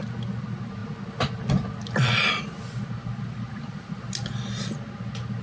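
A man drinking from a plastic water bottle: a few small clicks and knocks as the bottle is handled, and a short breathy exhale about two and a half seconds in, over a low steady room hum.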